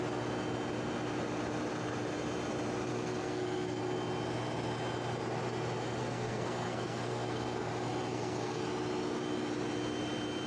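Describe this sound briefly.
Industrial machine running steadily: a loud, even rushing noise over a steady hum.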